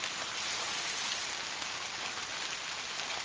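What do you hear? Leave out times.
Steady rain falling.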